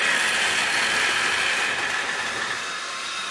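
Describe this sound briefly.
Trix Express H0 model train running along the track.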